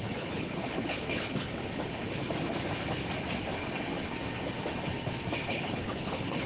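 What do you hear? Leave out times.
Express passenger train running at speed, heard from a coach window: the steady rumble and rush of the coaches' wheels running on the rails.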